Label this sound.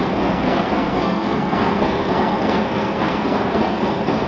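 tractor engine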